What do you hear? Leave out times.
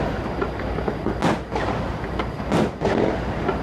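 Aerial fireworks bursting.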